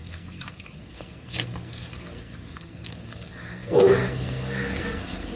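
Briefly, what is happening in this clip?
A rooster and a hen pecking feed off a concrete ledge: scattered faint taps.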